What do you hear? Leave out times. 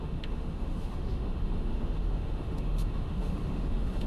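Steady low rumble inside a parked car, with a few light clicks as a plastic drink cup is handled and sipped from.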